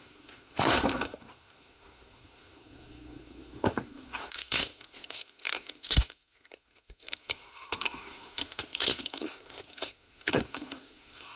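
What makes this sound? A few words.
firewood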